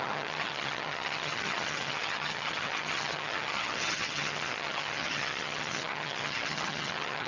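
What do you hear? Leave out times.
Loud, steady rush of wind over an action camera's microphone during a fast descent down a snowy ski slope, mixed with the hiss of sliding on snow and a faint crackle.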